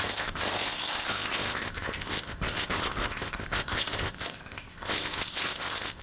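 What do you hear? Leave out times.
Plastic zipper-lock bag crinkling and rustling as it is sealed and squeezed in the hands, working hot sauce through the fish fillets inside.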